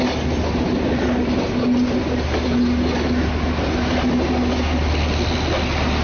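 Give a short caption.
Diesel passenger train pulling slowly out of a station: a steady low engine hum and the rolling of coach wheels.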